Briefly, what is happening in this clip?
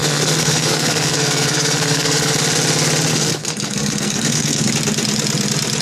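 Industrial embroidery machine running at speed, its needle stitching rapidly over a steady motor hum.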